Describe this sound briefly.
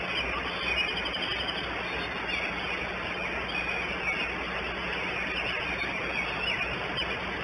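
Steady rain falling on the eagle nest.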